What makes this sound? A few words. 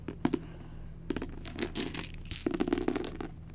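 dice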